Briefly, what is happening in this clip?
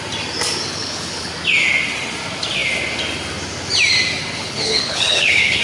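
Birds calling in the background: many short falling calls, repeated over and over and overlapping.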